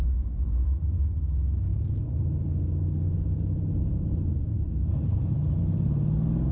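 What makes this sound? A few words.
car engine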